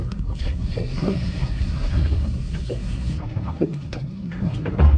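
Small-boat sounds: a steady low rumble, scattered light knocks and clunks, a hiss for about two seconds starting a second in, and a heavier thump near the end.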